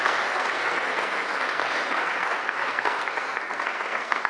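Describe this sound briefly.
A crowd applauding.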